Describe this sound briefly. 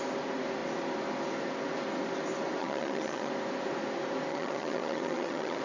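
Steady machine noise with a constant hum, like a fan or blower running.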